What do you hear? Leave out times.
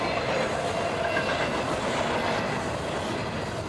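Double-stack intermodal well cars rolling past at speed: a steady rumble with wheel clicks over the rail joints and a sustained wheel squeal.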